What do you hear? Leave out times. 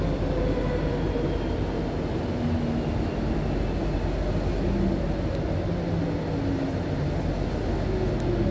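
Madrid Metro 3400-series train heard from inside the car, running through a tunnel: a steady rumble of wheels on rail with electric traction-motor tones.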